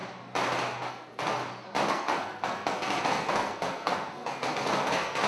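A string of firecrackers going off in continuous dense crackling, with fresh loud surges about half a second, a second and a half, and one and a half seconds in.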